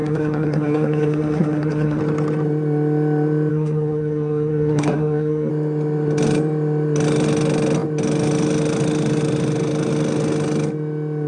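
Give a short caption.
Kubota excavator's diesel engine running at a steady pitch, with a hydraulic breaker hammering in fast, even blows in several stretches that start and stop.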